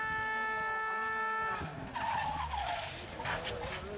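A horn sounds one loud, steady note for about a second and a half, starting and stopping abruptly. Voices then shout.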